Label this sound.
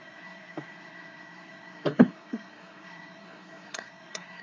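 footsteps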